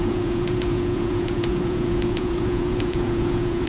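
Side mode button of an Orcatorch T20 tactical flashlight pressed repeatedly to cycle its brightness settings: about five faint clicks, one every second or so, over a steady hum.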